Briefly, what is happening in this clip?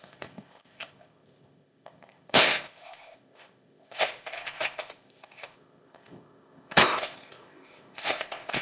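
A homemade spring-powered airsoft mini rifle, with its spring cut in half and a shortened piston, being test-fired. There are four sharp shots at uneven intervals.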